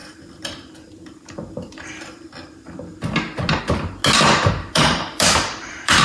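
Hand striking a stiff tire strap into the rail of a Rockymounts Tomahawk bike rack. A few faint clicks come first; from about two and a half seconds in there is a run of loud knocks, roughly two a second. The strap is binding in its slot rather than sliding in.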